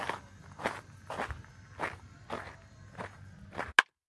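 Footsteps crunching on a gravel path at an easy walking pace, about seven steps, one every half second or so.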